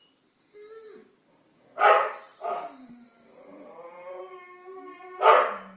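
Pet dogs barking, three loud barks about two and a half, three and a quarter, and five seconds in, with a long drawn-out howl between the second and third and a few faint whimpers before the first bark.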